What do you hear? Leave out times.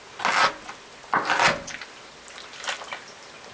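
Food-prep handling sounds.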